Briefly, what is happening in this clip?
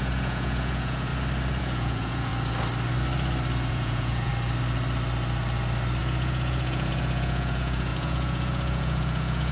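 Hyundai 140 crawler excavator's diesel engine running steadily.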